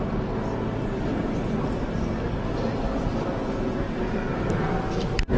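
Murmur of many visitors' voices inside a large stone cathedral, with one sharp click near the end.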